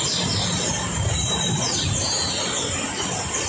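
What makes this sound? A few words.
bird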